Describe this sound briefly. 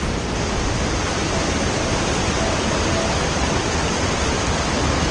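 Steady rush of water from a small river waterfall, slowly getting louder.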